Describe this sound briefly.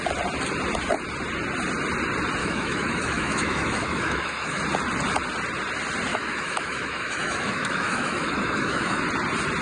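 Wind buffeting the microphone.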